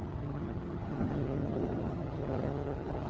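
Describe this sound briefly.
Steady low rumble and hum of a Keikyu 1000-series electric train standing at the platform.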